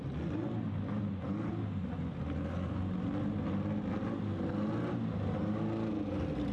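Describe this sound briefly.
Porsche 550 Spyder 1500 RS's four-cam 1.5-litre flat-four engine running loudly as the car drives off and accelerates, its revs climbing and changing in steps.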